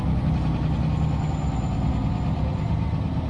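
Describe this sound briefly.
Scania CL94UB city bus's DC9 nine-litre five-cylinder diesel running, a steady low drone heard from inside the passenger cabin and easing off slightly in loudness.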